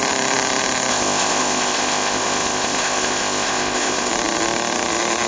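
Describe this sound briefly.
A small glow-fuel nitro engine of an RC monster truck being pull-started with a rapid series of recoil pulls.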